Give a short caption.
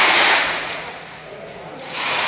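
Airsoft guns firing in short rapid bursts, with thuds and knocks among them, and people's voices.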